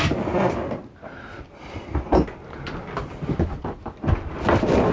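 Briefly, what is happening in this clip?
Steel replacement cable for a BAL Accu-Slide room being pulled through under the slide, making irregular clicks, knocks and scraping.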